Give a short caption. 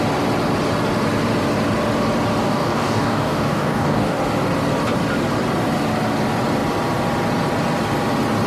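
Mining-site ambience of heavy machinery running: a steady, unbroken drone of engine noise with several held hums layered over it.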